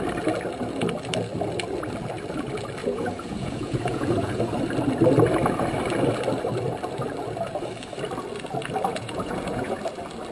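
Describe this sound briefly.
Muffled underwater rushing and gurgling of scuba regulator exhaust bubbles, heard through a camera housing.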